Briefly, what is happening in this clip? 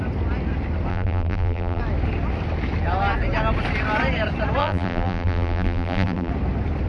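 Steady low rumble of wind on the microphone over open sea, with water washing against the outrigger boat's hull.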